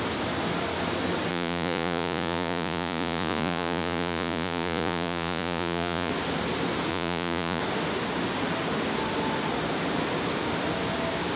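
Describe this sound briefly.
Subway train standing at an underground platform with its doors open: a steady din from the train and the station crowd.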